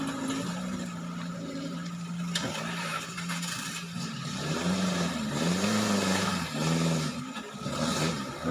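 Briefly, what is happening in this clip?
Engines of Suzuki Jimny off-road 4x4s revving as they drive one after another through a shallow river.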